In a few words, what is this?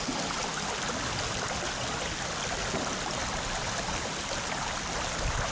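stream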